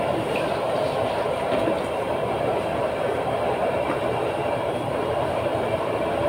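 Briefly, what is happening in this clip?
Steady roaring hiss of wok cooking at a fried-rice stall.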